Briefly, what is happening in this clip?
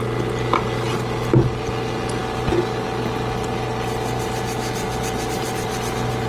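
Toy play sink: first a run of light knocks and clatters as carrots are handled in its plastic dish rack and basin.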